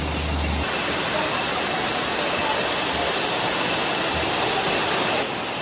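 Steady rushing hiss of a stream's flowing water. It comes in abruptly about a second in and cuts off abruptly near the end, with a faint steady high tone underneath.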